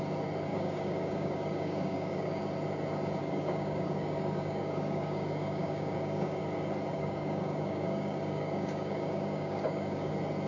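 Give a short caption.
Hotpoint 9530W washing machine running with its drum turning, its brushed motor giving a steady hum with several tones that holds even throughout.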